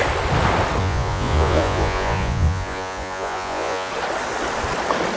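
Small bay waves lapping and washing onto a sandy beach, with a low rumble that eases off about halfway through.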